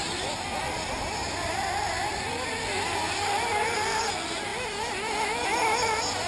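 Nitro-powered 1/8-scale RC buggy engines running, their pitch rising and falling continuously as the cars speed up and slow down.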